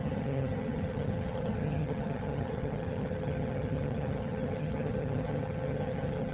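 Felt-tip marker rubbing across paper while colouring in, faint over a steady low hum, with two brief louder strokes about two and four and a half seconds in.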